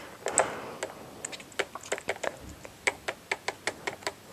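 Fingers tapping quickly on the keys of a small toy laptop, pretending to type. The taps are light and uneven, several a second.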